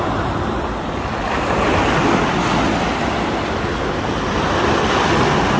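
Small sea waves breaking and washing up a sandy shore, a steady wash that swells a little twice, with wind rumbling on the microphone.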